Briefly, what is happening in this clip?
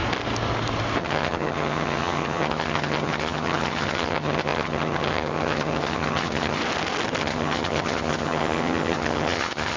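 Steady, loud wind noise buffeting the microphone of a camera held by a rider on a moving motorcycle, with the motorcycle's engine running low underneath at road speed.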